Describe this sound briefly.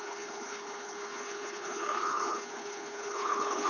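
Wood lathe running with a steady hum that starts abruptly, while a small pointed turning tool makes short, intermittent cuts on the thin spinning finial tip of a wooden ornament.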